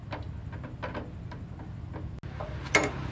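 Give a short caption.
Light metallic clicks and taps of parts being handled on a 15 hp diesel engine.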